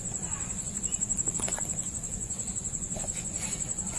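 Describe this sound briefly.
A cricket trilling steadily at a high pitch.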